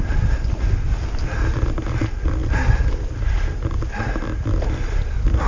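Mountain bike rolling along a dirt singletrack: wind rumbling on the on-bike camera's microphone, with tyre noise and scattered rattles from the bike.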